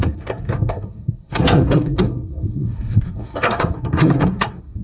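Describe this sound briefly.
A hinged sheet-steel compartment panel on a military truck being unlatched and worked open: metallic clanks and rattles in three bursts.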